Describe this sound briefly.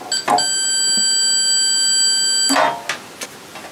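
Multimeter continuity beeper sounding as the probes bridge the welder's transformer windings.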